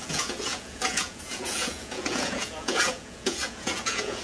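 Spatula scraping and stirring a thick vegetable-and-spice mixture against the sides and bottom of a large metal stockpot as it sautés, in repeated strokes about two a second.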